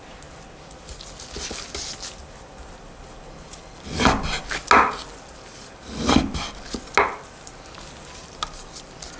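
Kitchen knife slicing through pork jowl and knocking on a wooden cutting board, four sharp cuts in the second half, with faint handling of the meat before them.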